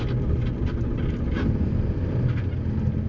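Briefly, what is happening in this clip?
Mercedes-Benz OF-1722 bus's front-mounted diesel engine running under way, heard from inside the cabin as a loud, steady low drone.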